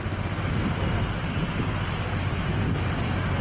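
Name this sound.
background noise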